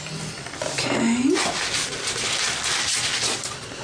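Rustling and scratchy handling noises start about a second in, with a short murmured vocal sound that rises and falls in pitch just after.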